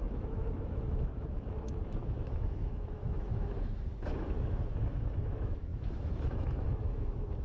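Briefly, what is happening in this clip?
Wind rushing over the camera microphone, with the rumble and rattle of a mountain bike riding a rough downhill trail.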